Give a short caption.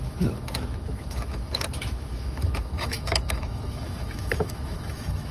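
Scattered small metallic clicks of a wrench working the terminal nut on a car's 12-volt battery, over a low rumble of handling noise from the sleeve up against the phone's microphone.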